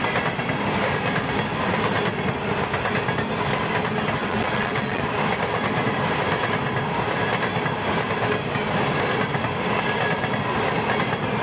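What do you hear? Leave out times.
Empty coal hopper cars of a unit freight train rolling past steadily, their wheels running on the rails.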